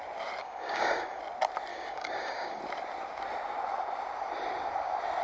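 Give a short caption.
Wide tires of a Northrock XC00 fat bike rolling and crunching over snow in a steady rush.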